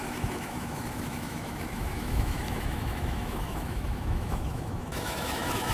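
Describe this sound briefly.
Reely Freemen 1:10 electric RC crawler driving through mud, its electric motor and gears whining.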